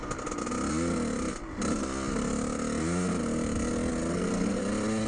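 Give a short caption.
Kawasaki KX100 two-stroke dirt bike engine being ridden hard.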